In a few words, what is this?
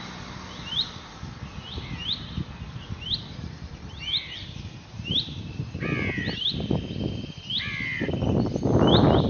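birds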